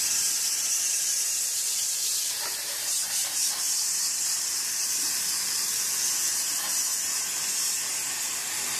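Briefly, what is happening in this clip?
Pressure-washer water jet spraying onto the fins of an air conditioner's outdoor condenser coil during a wash, a steady hiss.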